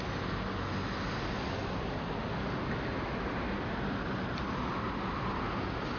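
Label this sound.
traffic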